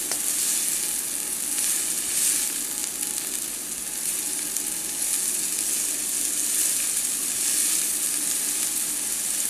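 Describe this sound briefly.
Chopped onions frying in olive oil in a frying pan.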